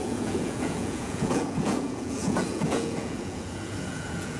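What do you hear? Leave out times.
JR East E217-series electric train pulling slowly into the platform, its wheels clacking over rail joints.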